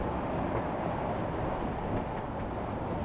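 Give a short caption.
Steady rush of wind and breaking seas aboard a sailing catamaran pushing upwind through rough water.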